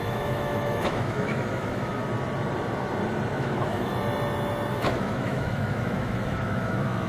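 Steady mechanical running noise from a forge and the converted 8-ton log-splitter forging press, whose 3-horsepower electric motor drives its hydraulic pump. Two sharp clicks stand out, about a second in and about five seconds in.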